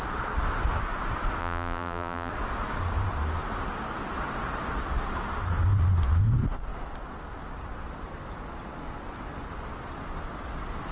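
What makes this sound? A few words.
traffic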